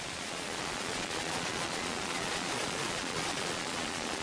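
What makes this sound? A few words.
hammer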